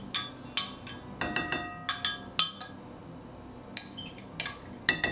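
A spoon scraping and tapping sour cream out of a glass measuring cup into a glass mixing bowl: a run of sharp clinks, each with a short ringing tone, coming thick and fast near the end.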